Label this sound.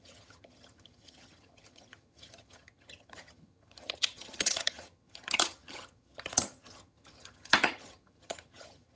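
slime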